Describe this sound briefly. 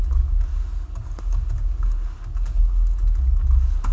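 Typing on a computer keyboard: keystrokes clicking irregularly in short runs, over a low steady hum.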